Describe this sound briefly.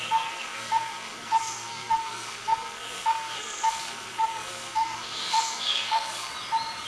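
Birds calling outdoors.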